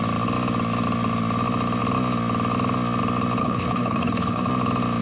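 Losi MTXL RC monster truck's 23cc two-stroke gas engine idling steadily at a constant pitch.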